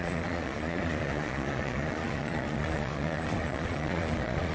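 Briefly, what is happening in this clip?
Engine-driven machinery of a round-to-square hay bale converter running steadily.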